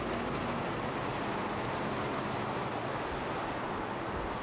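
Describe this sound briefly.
City street ambience: a steady wash of road traffic noise with a low rumble.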